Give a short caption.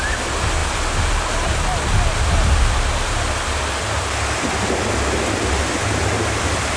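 Whitewater rapids rushing loudly and steadily.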